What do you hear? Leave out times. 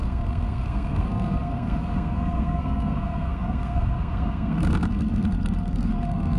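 Wind rushing over a GoPro HERO 7's microphone and tyre noise of a road bike on Roval Rapide CLX 50 carbon wheels rolling on asphalt at about 37 km/h. A steady whine runs under it, with scattered light clicks and rattles from the bike.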